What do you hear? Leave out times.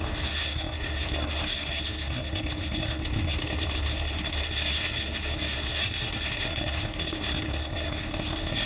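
Moskvitch 412's four-cylinder engine running with the car standing still.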